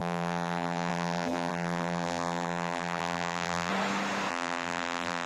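Pulling tractor's engine running hard under heavy load as it drags the weight sled, its pitch holding fairly steady.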